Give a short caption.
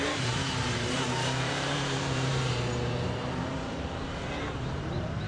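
Police motorcycle engine revving through a tight technical course.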